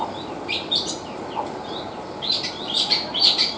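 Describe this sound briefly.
Caged long-tailed shrike (cendet) singing: a steady run of short, sharp chirps and calls.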